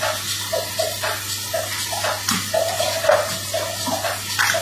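Fresh tomato sauce with garlic and olive oil cooking in a frying pan, sizzling softly with small irregular pops. A sharp click sounds about three seconds in, and a weaker one near the end.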